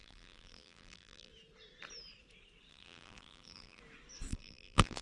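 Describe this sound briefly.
Bait catapult being fired to loose-feed sweetcorn.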